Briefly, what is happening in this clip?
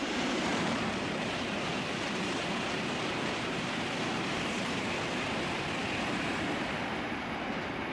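Shinkansen bullet train passing through the station at high speed without stopping.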